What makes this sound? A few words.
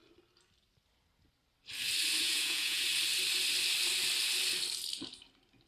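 faucet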